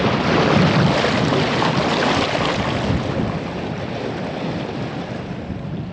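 Steady rushing noise of wind and water that fades out gradually.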